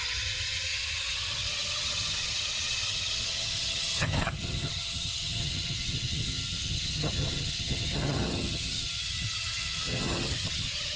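Zip-line trolley pulleys running fast along a steel cable: a loud, steady whirring hiss with a faint whine that rises a little in pitch early on, over wind rumbling on the microphone. A single knock about four and a half seconds in.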